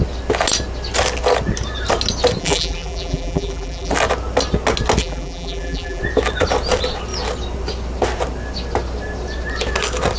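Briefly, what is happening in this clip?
Steel spatula and tongs tapping, scraping and prying at aluminium hardened over a cup of instant udon, metal on metal: scattered clicks and knocks.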